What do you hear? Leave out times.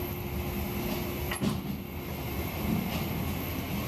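Large industrial ultrasonic cleaning tank running with its liquid circulating: a steady, loud rumble and churn of machinery and moving water.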